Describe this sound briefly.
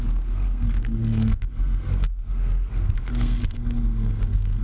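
Jet ski engine running, its pitch rising and falling, under a heavy low wind rumble.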